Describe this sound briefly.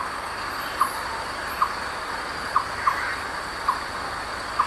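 Forest ambience.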